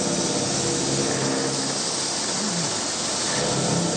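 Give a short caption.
TOS FUT machining centre milling a Francis turbine runner with its angled milling head: steady machine and cutting noise over a high hiss.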